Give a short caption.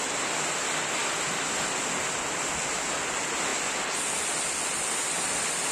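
Heavy nor'wester rain pouring down in a steady, loud, even rush with no let-up.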